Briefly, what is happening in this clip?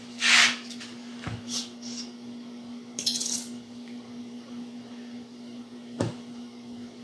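Workshop handling sounds while a glue bottle is worked over a wooden jig.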